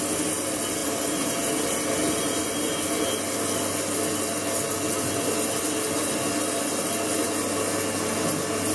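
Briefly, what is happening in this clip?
Ultrasonic tank running, the water cavitating under the ultrasound: a steady, harsh hiss with a low hum underneath.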